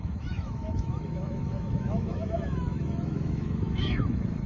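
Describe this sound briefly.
A cat trapped in a car's engine compartment meowing a few times, with short rising calls.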